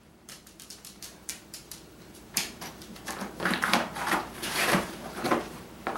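A small dog moving over a padded nylon bag on the floor: a run of quick clicks and rustles. From about two and a half seconds in they get louder and busier as it climbs up to a person's face.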